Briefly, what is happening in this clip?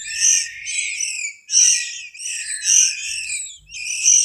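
A bird calling: faint scattered chirps.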